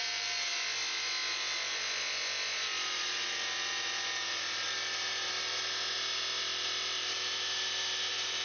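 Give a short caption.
Abrasive cut-off saw (chop saw) cutting through steel: a steady, loud grinding whine over the motor's hum.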